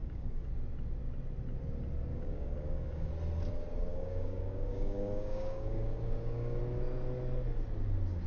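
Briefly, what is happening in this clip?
Mazda ND MX-5 Miata's 2.0-litre SkyActiv four-cylinder, fitted with a Skunk2 4-1 header and Remark cat-back exhaust, heard from inside the cabin while driving. The engine note climbs in pitch through each gear and drops back at the shifts.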